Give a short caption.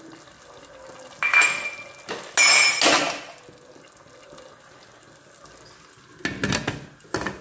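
Aluminium pressure cooker and its lid clanking as the lid is handled, set on and locked shut: a series of sharp metal knocks with a brief ring.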